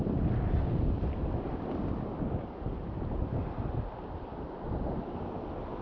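Wind buffeting the microphone over the rush of surf on the beach. The gusting rumble is strongest early on and eases slightly after about two seconds.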